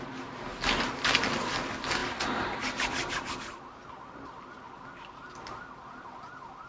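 Paper rustling and crinkling as hands smooth glued scrapbook paper onto a postal envelope, for about three seconds. Then a faint warbling siren, its pitch rising and falling about three times a second.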